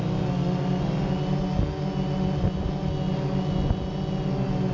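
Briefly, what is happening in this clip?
Quadcopter drone's motors and propellers humming.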